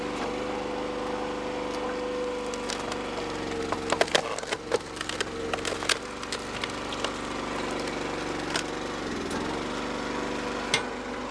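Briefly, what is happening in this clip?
Engine-driven hydraulic log splitter running steadily, its engine note dipping briefly several times as the ram pushes rounds through the wedge.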